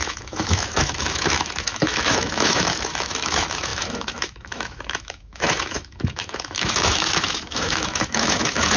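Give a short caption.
Clear plastic wrapping crinkling as it is cut open and pulled off a boxed perfume.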